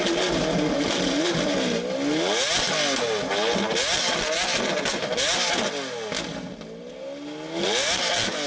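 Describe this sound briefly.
Lamborghini Aventador's 6.5-litre V12 starting with a rev flare that falls back to a steady idle.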